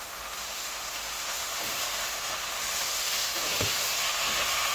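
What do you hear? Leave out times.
Sliced onions and chopped garlic sizzling in hot oil in a saucepan while a spatula stirs them through.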